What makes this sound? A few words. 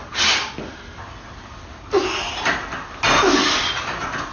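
breathing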